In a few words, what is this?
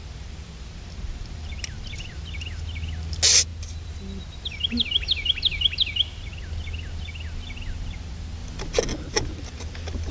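bird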